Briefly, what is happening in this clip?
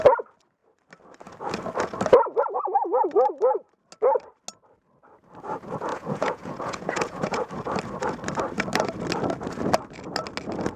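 A moose-hunting dog barks close to a camera strapped to its body.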